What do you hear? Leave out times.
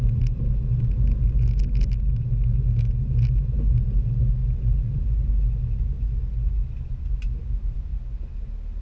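Classic Austin Mini's A-series four-cylinder engine and road rumble heard from inside the small cabin while driving slowly, with scattered rattles and clicks.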